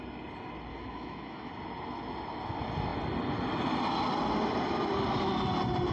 Sound effects > Vehicles
Sounds of a tram in wet, cool, and windy weather. Recorded using a mobile phone microphone, Motorola Moto G73. Recording location: Hervanta, Finland. Recorded for a project assignment in a sound processing course.
tram, drive